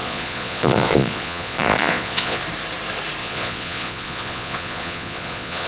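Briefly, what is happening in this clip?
Ground beef sizzling as it browns in a frying pan on an electric hob.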